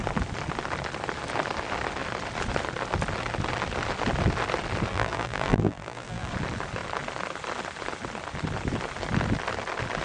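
Rain falling steadily, with irregular gusts of wind buffeting the microphone.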